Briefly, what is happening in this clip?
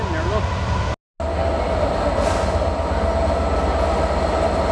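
Class 67 diesel locomotive engines running at a steady, loud, low drone.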